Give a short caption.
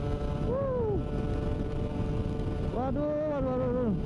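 Yamaha F1ZR's 110 cc two-stroke single-cylinder engine running at steady high revs while cruising at speed, with heavy wind rush on the microphone.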